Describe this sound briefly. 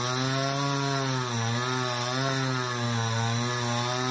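Chainsaw cutting into the base of a standing tree trunk, its engine running at high revs with the pitch sagging and recovering as the chain bites under load.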